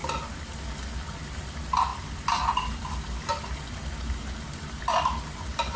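Pasta sauce pouring from a tin can into a pan of chicken frying on the stove, the pan sizzling with several short splats as the sauce lands. A burst of sharp knocks near the end.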